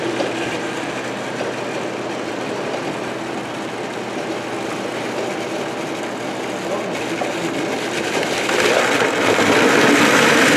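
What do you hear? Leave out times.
Model train running along its track.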